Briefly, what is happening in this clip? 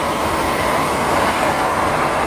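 Steady road and engine noise of a car driving through city traffic, heard from inside the cabin.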